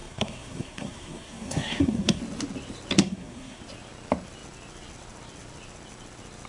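Small clicks and knocks of hand-loading a shotgun shell: shell and wad handled in a metal shell holder on a wooden block. There are a few scattered taps, the loudest about three seconds in and a last sharp click just after, then only a steady faint hiss.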